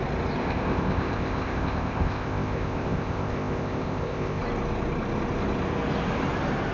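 Diesel coach engines running close by: a Scania-chassised Marcopolo Paradiso 1800 DD double-decker moving off slowly while other coaches idle, a steady low rumble. A faint steady whine sits on top for a few seconds midway.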